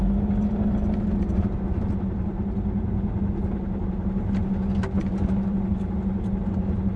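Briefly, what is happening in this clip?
VW Baja Bug's air-cooled flat-four engine running steadily, heard from inside the cabin while driving a rough dirt track.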